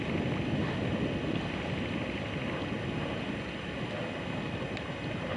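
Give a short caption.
Wind buffeting the microphone: a low, gusty rumble of noise that rises and falls unevenly.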